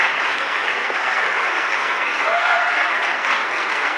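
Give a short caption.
Concert audience applauding, starting abruptly and holding steady throughout, with a few brief voices rising over the clapping.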